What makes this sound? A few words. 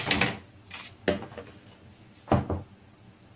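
scoop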